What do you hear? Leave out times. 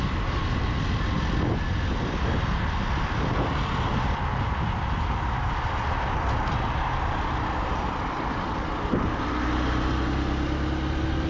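Motorcycle engine running while riding, under a steady rush of noise.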